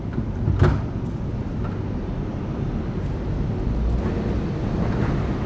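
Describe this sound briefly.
Steady low rumble of street noise.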